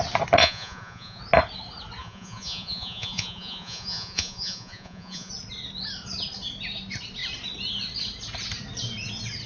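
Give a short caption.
A hand stone scraped back and forth over a wet paste on a flat stone grinding slab.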